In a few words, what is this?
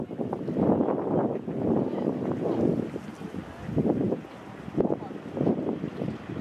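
wind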